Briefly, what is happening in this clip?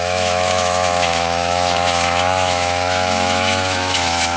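Backpack brush cutter engine running at cutting speed, its pitch rising and falling over and over as the blade works through grass and weeds, with scattered sharp ticks.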